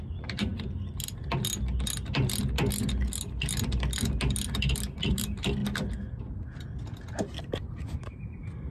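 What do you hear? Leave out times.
Socket wrench ratchet clicking in quick runs of strokes as a loosened 13 mm bolt on a differential speed sensor is backed out.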